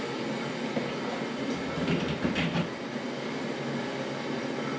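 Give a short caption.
Steady background noise with scattered knocks and clatters as the air drain cleaner and the toilet are handled.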